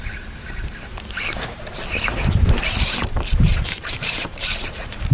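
Clothing rustling and knocking against a body-worn camera as the angler moves, quiet at first, then busier from about one and a half seconds in with crackling and several dull thumps.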